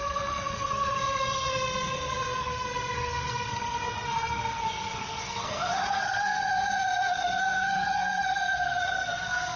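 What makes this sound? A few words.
train horn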